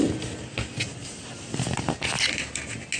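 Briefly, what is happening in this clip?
Handling noise of things being moved about on a tabletop: a scatter of short knocks and rustles.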